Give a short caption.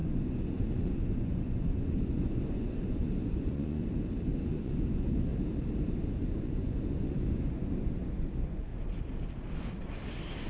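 Airflow buffeting an action camera's microphone in flight under a tandem paraglider.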